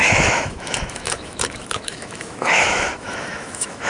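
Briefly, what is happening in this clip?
Handling noises while gutting perch by hand: scattered small clicks and taps.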